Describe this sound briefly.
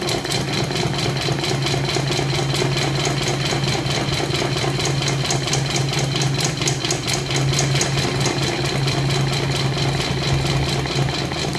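Homemade magnet-coupled crankshaft machine running on a small battery-powered electric motor: a steady mechanical whir with a low hum and a rapid fine clatter.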